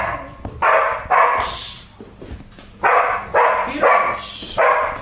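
A dog barking repeatedly, about eight loud barks, several coming in quick pairs.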